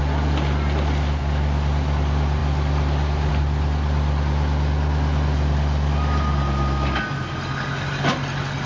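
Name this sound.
truck engine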